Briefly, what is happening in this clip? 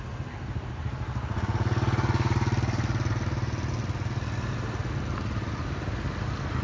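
Street traffic of small motorbikes passing, their engines running by in turn.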